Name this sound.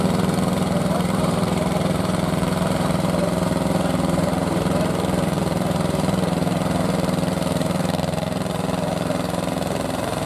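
tractor engine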